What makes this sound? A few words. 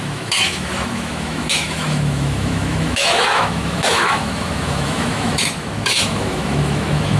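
wok stirring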